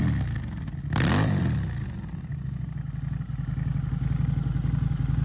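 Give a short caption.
Harley-Davidson V-Rod Muscle's liquid-cooled V-twin idling through an Akrapovič exhaust.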